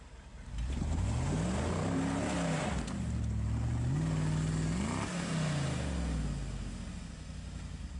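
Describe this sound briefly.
Mercedes G500's V8 engine revved hard again and again as the 4x4 claws through deep snow ruts, the pitch climbing and dropping several times.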